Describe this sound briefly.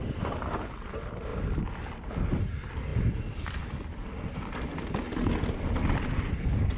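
Santa Cruz Megatower full-suspension mountain bike descending a rough dirt and rock trail at speed: tyres rolling and crunching over stones, with a steady clatter and knocking from the bike over the bumps.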